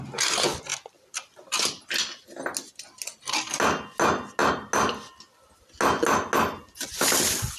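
Sharp knocks and taps in two quick runs of three or four, from working a tin of PVC pipe glue against a blue PVC casing pipe. Near the end comes a scraping rustle as the pipe is lifted.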